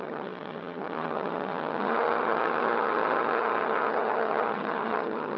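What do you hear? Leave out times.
Electric motor and nose propeller of a radio-controlled ASW 28 model glider running under power.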